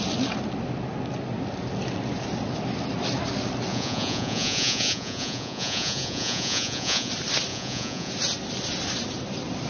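Steady background rumble of a supermarket aisle, picked up through a phone's microphone, with short rustling scuffs from handling the phone.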